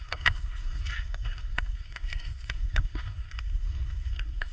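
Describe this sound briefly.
Water sloshing and splashing in shallow swamp water as a metal crab hook is worked through the muddy bottom, with many irregular sharp ticks. A steady low rumble of wind on the microphone runs underneath.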